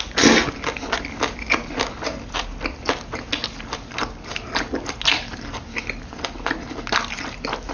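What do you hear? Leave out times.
Close-up eating sounds of a person chewing and biting spicy stir-fried pork and green onion kimchi: many quick wet mouth clicks and smacks.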